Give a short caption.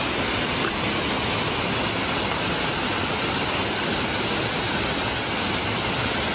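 A waterfall's falling water rushing loudly and steadily, a dense unbroken wash of sound.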